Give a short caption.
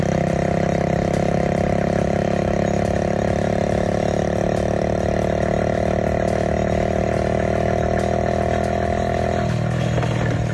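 A vehicle engine running steadily while under way.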